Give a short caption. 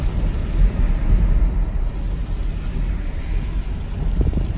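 Car driving on a wet road, heard from inside the cabin.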